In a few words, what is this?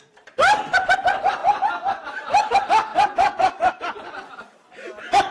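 laughter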